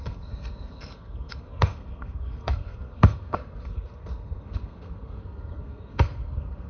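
A rubber ball bouncing and thudding on an asphalt driveway, about five separate impacts, the loudest about three seconds in.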